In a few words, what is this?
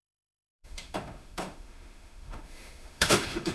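clicks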